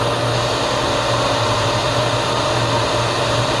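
Steady background hum and hiss: a constant low drone with an even noise over it, unchanging throughout.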